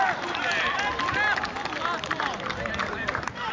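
Several voices shouting and calling over one another at once, the excited calls right after a goal.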